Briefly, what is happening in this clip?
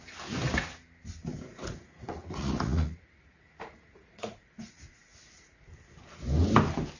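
Unboxing sounds: cardboard box flaps and plastic-wrapped packaging being rustled, scraped and shifted by hand in irregular bursts.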